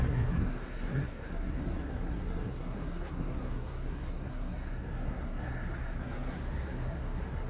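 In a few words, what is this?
bus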